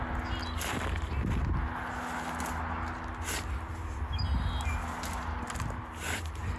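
Shovel scooping compost and tipping it into a wheelbarrow: scraping and soft thuds with a few sharp knocks, the loudest a second or two in. A steady low rumble runs underneath.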